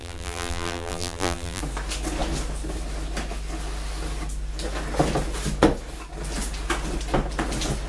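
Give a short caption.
Large cardboard box being opened and handled: flaps rustling and scraping, with scattered knocks and thumps, over a steady low hum.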